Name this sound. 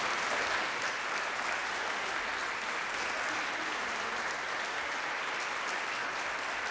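applause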